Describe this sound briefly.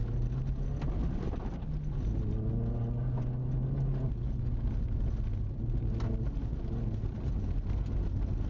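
Seat Ibiza Cupra rally car's engine heard from inside the car, its pitch climbing and dropping again and again through gear changes and lifts as it is driven hard on a gravel stage, with tyre noise and sharp knocks of stones against the car.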